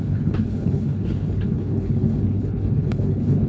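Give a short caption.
Airliner cabin noise on the ground at night: a steady low rumble with a constant hum, with a few faint light clicks.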